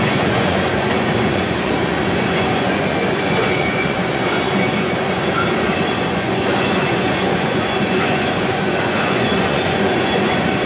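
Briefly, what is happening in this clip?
Covered hopper cars of a freight grain train rolling past close by: a steady rumble and clatter of steel wheels on the rails, with faint thin squeals from the wheels now and then.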